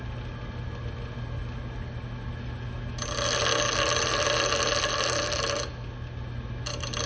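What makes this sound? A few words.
bench grinder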